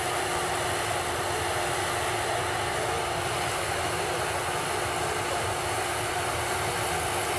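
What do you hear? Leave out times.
Self-propelled corn harvester running steadily in the field, its engine and header machinery droning without a break as it takes in and chops cornstalks.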